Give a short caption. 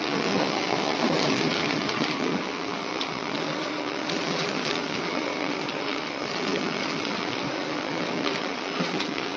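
Upright vacuum cleaner running with its brushroll engaged, picking up shredded paper from a hard floor. A steady motor hum runs under a constant patter of paper scraps rattling through the nozzle into the dust bin.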